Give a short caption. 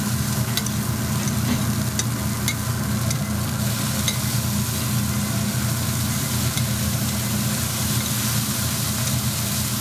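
Beef patties and shrimp sizzling steadily on a hot flat-top griddle.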